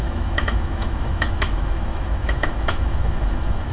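Computer mouse clicking about seven times, several clicks in quick pairs, over a low steady hum.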